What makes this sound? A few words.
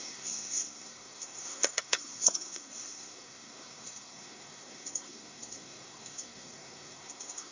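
model painting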